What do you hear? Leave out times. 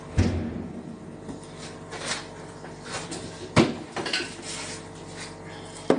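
Kitchen handling sounds: a series of sharp knocks and clatters of containers and utensils being set down and moved on a counter.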